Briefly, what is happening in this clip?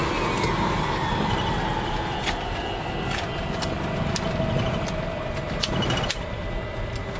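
Boeing 707 jet engines heard from inside the cockpit on the runway.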